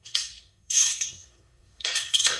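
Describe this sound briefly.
Hand ratchet with a 9/16 socket clicking in short runs as a bracket-to-manifold bolt is worked, with a light metallic ring.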